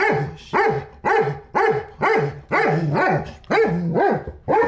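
German Shepherd bitch in labor barking repeatedly through a muzzle, about ten sharp barks at roughly two a second.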